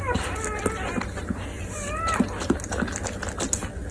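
Two short, high-pitched whimpering cries from a dog: one at the very start that curves down, and one about two seconds in that rises and falls. Soft clicks and rustles sound in between.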